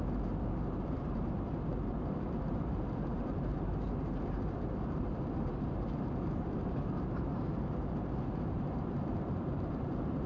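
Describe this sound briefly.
Steady in-flight cabin noise of an Airbus A220, heard from a window seat beside the wing: the even drone of its Pratt & Whitney PW1500G geared turbofan engines and the rush of air past the fuselage, with no change in level.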